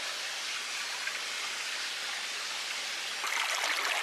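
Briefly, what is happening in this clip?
Steady rush of running water.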